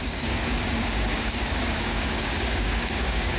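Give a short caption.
Street ambience with a steady low traffic rumble.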